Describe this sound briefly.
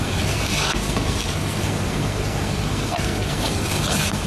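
Photo cards, some of clear film, being handled and slid past one another by hand: faint rustles and a scatter of light clicks and taps.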